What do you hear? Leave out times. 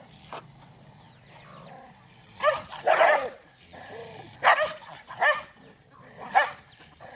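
Dogs barking at one another while crowding a shared food bowl, a squabble over food.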